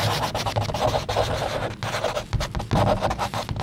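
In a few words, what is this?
scratching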